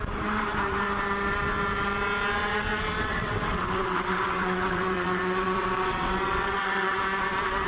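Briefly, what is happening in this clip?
IAME KA100 100cc two-stroke kart engine at race speed.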